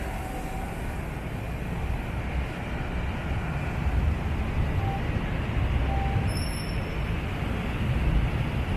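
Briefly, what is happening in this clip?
Street traffic passing close by.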